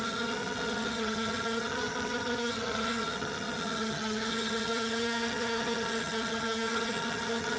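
Tarot Robocat 280 FPV quadcopter's brushless motors and propellers whining steadily in flight, heard close up from its onboard camera, the pitch wavering briefly about two and a half to three and a half seconds in as the throttle shifts, over a rough rumble.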